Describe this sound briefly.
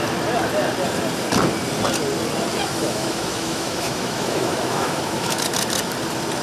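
An SUV's engine running at low speed under a murmur of voices.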